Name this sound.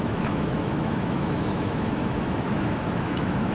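rooster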